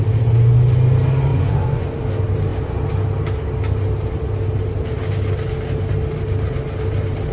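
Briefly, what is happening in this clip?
Two-band silver-tip badger shaving brush being painted back and forth over lathered skin: a soft, fast, scratchy wet swishing of the bristles, over a steady low hum.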